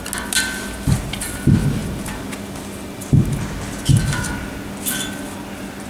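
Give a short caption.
A few dull thumps and scuffing, rustling noises as a kettlebell with a rubber resistance band tied to its handle is handled and shifted on artificial turf.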